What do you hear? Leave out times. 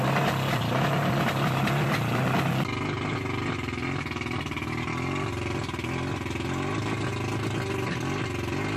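1989 Mercury 100 two-stroke outboard engine idling fast and steadily, at roughly 1200–1400 rpm.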